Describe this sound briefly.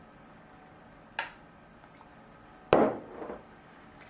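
A glass mug set down on a table.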